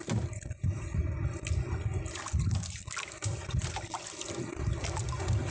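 Wet fishing net being hauled by hand into a boat, water streaming and dripping off the mesh with irregular splashes and slaps.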